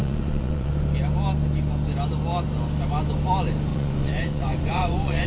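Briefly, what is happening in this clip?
Semi truck's diesel engine droning steadily, heard from inside the cab while driving.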